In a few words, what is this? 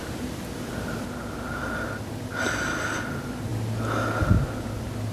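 breathing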